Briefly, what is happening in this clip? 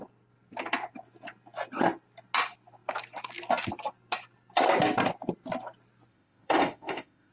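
Upper Deck Premier hockey card boxes and cards being handled and opened by hand: irregular taps, rustles and scrapes of cardboard and card stock, with a few louder bursts spread through.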